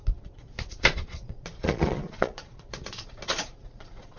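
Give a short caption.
Trading cards and cardboard packaging handled on a tabletop: irregular clicks and taps as cards are shuffled and a card box is picked up and moved.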